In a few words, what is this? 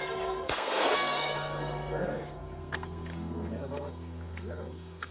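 pistol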